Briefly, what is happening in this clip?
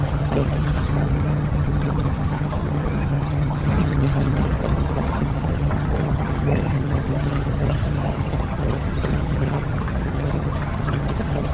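Wind rumbling on the microphone aboard a boat on open water.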